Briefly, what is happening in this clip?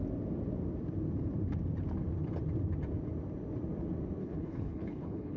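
Car driving along a country road and into a village: steady engine and tyre rumble, with a few faint clicks.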